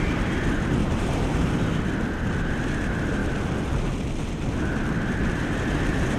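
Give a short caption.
Wind rushing over the camera microphone of a paraglider in flight, a loud steady rumble.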